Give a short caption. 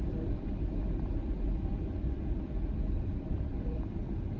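Steady low rumble inside the cabin of an Airbus A320 taxiing after landing: engine noise and the rumble of the airframe rolling over the taxiway, with a faint steady hum.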